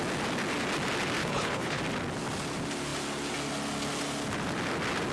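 Boat's outboard motor running steadily under way, with wind buffeting the microphone.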